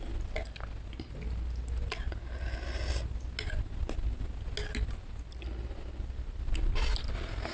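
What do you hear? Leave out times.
Metal spoon and fork stirring a bowl of bakso meatball soup with rice vermicelli: broth sloshing and squishing, with scattered clinks and scrapes of the cutlery against the bowl.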